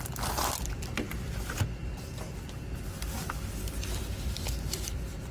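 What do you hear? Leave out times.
Cellophane shrink wrap being torn and crinkled off a plastic CD jewel case.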